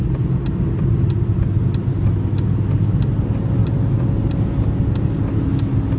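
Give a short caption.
Car cabin noise while driving.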